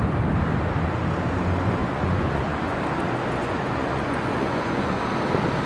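Steady road and wind noise of a bicycle ride along a city street, with a low rumble.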